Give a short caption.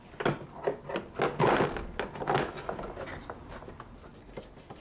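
A plastic air filter housing being handled and fitted back into a car's engine bay: scattered knocks, clicks and rattles of plastic parts.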